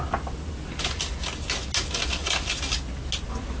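Paintbrush tapping and scraping against the rim and sides of a small pot of PVA glue as it is loaded: an irregular run of light clicks starting about a second in.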